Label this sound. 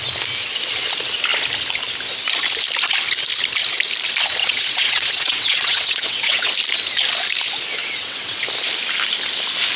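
water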